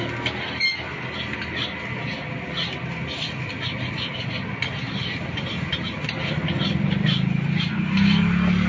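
Metal spatula scraping and clanking against a steel wok in quick repeated strokes as fried rice is stir-fried over a flame, with a steady sizzle underneath. A low hum swells in near the end.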